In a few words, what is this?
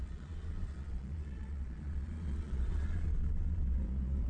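car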